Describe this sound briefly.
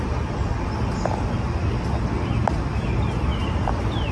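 Birds calling outdoors with short downward-sliding chirps over a steady low rumble.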